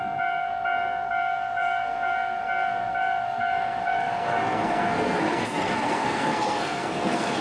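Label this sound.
freight train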